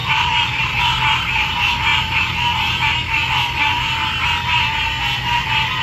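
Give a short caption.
Chorus of many frogs calling at once: a dense, unbroken pulsing trill.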